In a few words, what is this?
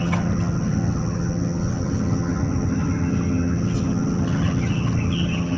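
trolling motor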